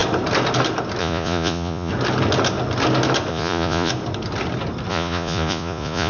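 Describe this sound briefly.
Industrial shoe-stitching machine sewing through a boot's insole and sole layers: a fast, even clatter of needle strokes over a steady motor hum.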